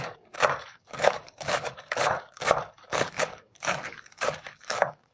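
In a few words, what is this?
knife chopping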